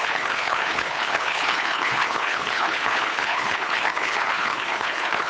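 A crowd applauding: dense, sustained clapping from many hands.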